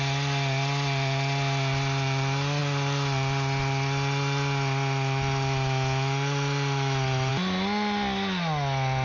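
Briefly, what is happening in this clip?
Two-stroke chainsaw cutting wood.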